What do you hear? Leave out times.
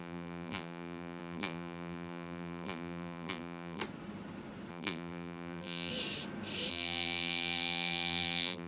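Tiny electric gear motors of a micro-scale RC Liebherr 974 excavator model whirring in short, high-pitched bursts as the boom, arm and bucket move.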